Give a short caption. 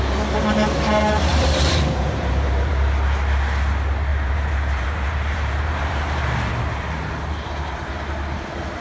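Semi-trucks passing on a highway, sounding their truck horns.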